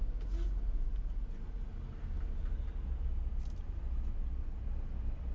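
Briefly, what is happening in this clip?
Scania S500 truck's diesel engine running with a steady low rumble.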